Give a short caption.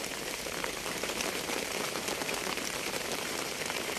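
Steady rain falling: a dense, even patter of raindrops that holds the same level throughout.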